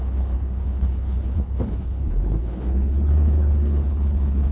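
Vehicle driving slowly over rough dirt, heard from inside the cabin: a steady low engine and road rumble with a knock about one and a half seconds in. The engine grows louder and rises slightly in pitch about two and a half seconds in as it works harder.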